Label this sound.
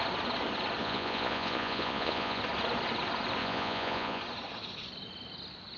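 water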